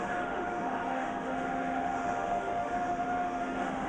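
An a cappella barbershop quartet, three men and a woman singing the baritone part, holding a long chord. Busy lobby chatter runs underneath.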